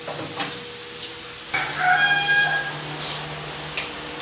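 A single drawn-out animal call lasting about a second, beginning a little before the middle, with several light knocks and clicks of objects being handled.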